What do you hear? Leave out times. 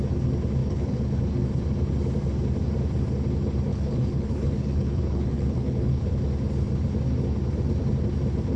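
Caterpillar C13 ACERT diesel engine of a 2009 NABI 40-SFW transit bus, heard from inside the bus, running steadily at idle.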